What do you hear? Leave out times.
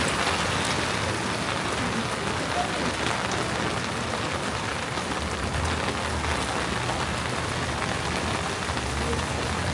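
Steady rain falling, with a faint low rumble underneath that comes and goes.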